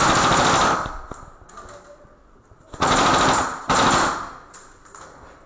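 Airsoft rifle firing on full auto in three bursts: one about a second long at the start, then two shorter ones a little after the halfway point.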